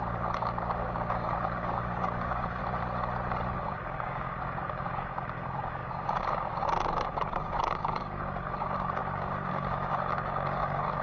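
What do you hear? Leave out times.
BMW S1000XR's inline-four engine running at steady road speed on a dirt track, over a constant rush of wind and tyre noise.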